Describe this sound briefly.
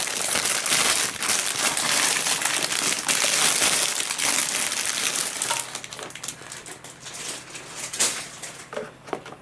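Clear plastic wrapping crinkling as hands handle it and pull it off a boxed popcorn bucket.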